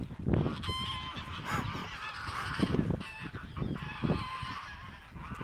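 A flock of domestic geese honking, many short calls overlapping one another, with irregular low thumps and rumble underneath.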